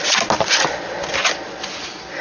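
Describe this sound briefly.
Tarot cards being shuffled and handled.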